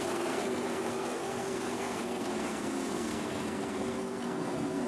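Several dirt-track pro trucks racing around the oval. Their engines run hard and overlap, their pitches wavering as the trucks pass.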